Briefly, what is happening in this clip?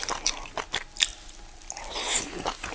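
Close-up eating sounds: bites and wet chewing of a stuffed bun dipped in chili oil, with some crunchy bites.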